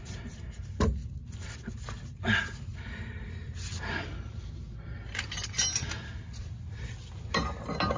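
Metal tools and suspension parts clinking and knocking as an upper ball joint is being fitted: a knock about a second in, another about two and a half seconds in, then a busier run of clinks from about six seconds, densest near the end.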